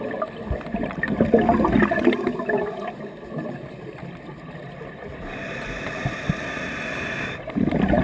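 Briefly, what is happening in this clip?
Scuba diver breathing through a regulator underwater: hissing inhalations alternate with bubbling exhalations.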